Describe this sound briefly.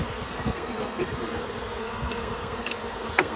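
Many honeybees flying around opened hives, a steady buzzing hum, with a few short knocks scattered through it.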